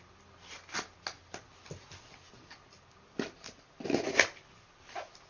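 A small cardboard box being slit open and its flaps pulled back: scattered scrapes, taps and cardboard rustling, loudest about four seconds in.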